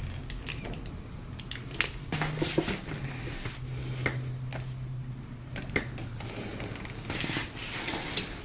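Scattered light clicks and rubbing from a spinning reel and surf rod being handled.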